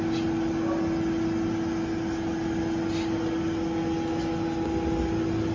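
Steady machine hum with one strong constant mid-pitched tone, from a Kunzmann BA 600 CNC machining centre that is switched on but not cutting. A few faint ticks sound over it.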